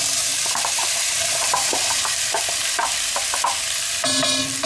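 Diced raw potatoes tipped into hot oil in a cast-iron Dutch oven: steady sizzling, with irregular clicks and taps as the pieces land. Near the end there is a brief louder scrape as the last pieces are pushed out of a plastic container with a wooden spatula.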